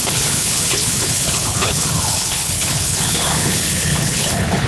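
Noodles sizzling in a large wok of hot oil while a metal ladle stirs and scrapes the pan, with light clicks of metal on metal.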